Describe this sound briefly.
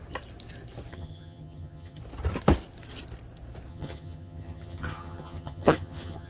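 A parcel being opened by hand.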